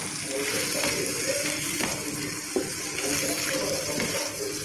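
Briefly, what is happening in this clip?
Mutton liver masala sizzling in oil in a nonstick frying pan while a spatula stirs it, with occasional sharp taps and scrapes of the spatula on the pan.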